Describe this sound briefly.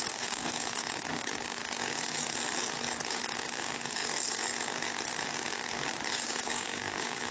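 MIG welding arc with CO2 shielding gas running continuously as a bead is laid on a steel reinforcement plate on a truck's rear axle housing: a steady high hiss that swells and dips without break.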